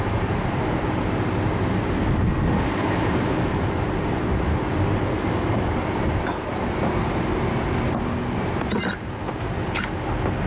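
Metal parts and hand tools clinking and knocking as they are picked up and handled, several short clinks in the second half, over a steady low rumble.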